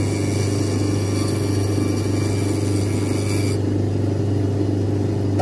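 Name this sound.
finishing machine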